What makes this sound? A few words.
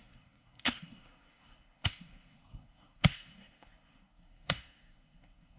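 hoe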